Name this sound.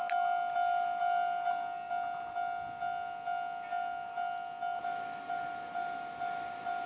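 level crossing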